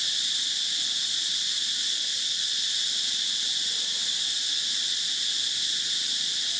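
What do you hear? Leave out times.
Steady insect chorus: a continuous high-pitched drone that does not change or break.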